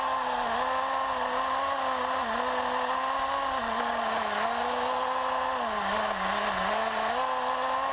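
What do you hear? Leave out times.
XTM Rail RC buggy's small nitro glow engine running.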